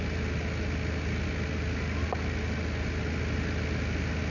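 Steady low hum of an engine running evenly, with one sharp knock a little over two seconds in.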